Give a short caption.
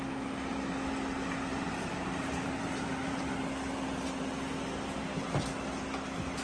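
Electric fans running with a steady hum.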